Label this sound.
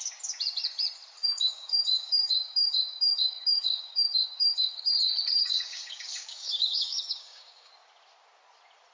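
bird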